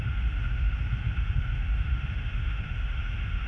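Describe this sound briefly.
Steady wind rushing over an action camera's microphone in paraglider flight: a constant low rumble with an even hiss above it.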